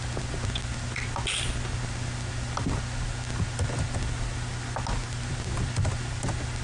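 Irregular clicks of a computer keyboard and mouse, a dozen or so separate taps while a link is copied and pasted into a browser.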